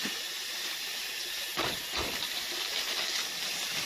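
Bamboo poles of a shelter frame being handled: two sharp knocks close together about two seconds in, then light rustling and ticking, over a faint steady forest hiss.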